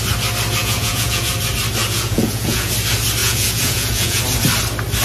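Rapid rhythmic scraping, about six or seven strokes a second, from fish being scaled at the prep counter, over a steady low hum. The scraping stops near the end.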